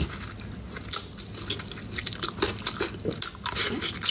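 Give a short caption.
Close-miked eating sounds: a person biting and chewing meat off cooked pork rib bones, with many irregular wet clicks and crunches.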